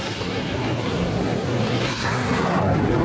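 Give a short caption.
Wind rushing over the onboard camera of an RC sailplane (Topmodel Discus 2C, 4.5 m span) in gliding flight.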